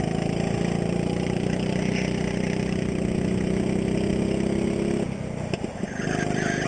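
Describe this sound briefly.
Go-kart engine running hard under the driver, its pitch climbing slowly as the kart gathers speed.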